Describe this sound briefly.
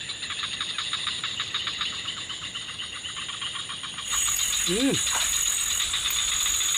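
Insects trilling in a rapid, steady pulsing chirr.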